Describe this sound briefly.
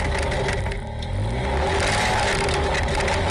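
Polaris RZR side-by-side's engine running under throttle on a rough dirt trail, heard from inside the open cab.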